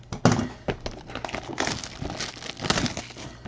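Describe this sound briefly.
Foil trading-card pack wrappers crinkling and crackling in irregular bursts as the packs are handled and set down on the table.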